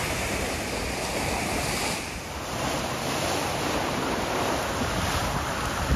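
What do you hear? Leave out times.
Ocean surf washing up a sandy beach: a steady rush of breaking and receding water.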